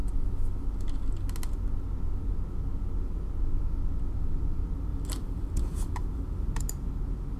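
A few scattered clicks of computer keyboard keys and a mouse, in small clusters with pauses between, over a steady low hum.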